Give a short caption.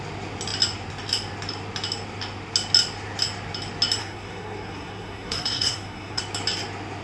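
Metal spoon clinking and scraping against glass bowls as chopped capsicum is scraped out, in three runs of quick light clinks with short pauses between.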